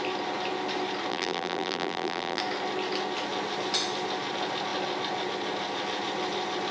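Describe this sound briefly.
A workshop machine motor running with a steady hum.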